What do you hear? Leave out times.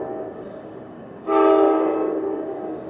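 Air horn of an NJ Transit ALP-46A electric locomotive sounding six blasts, a chord of several notes, over a low rumble.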